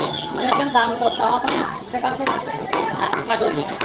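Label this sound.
meat cleaver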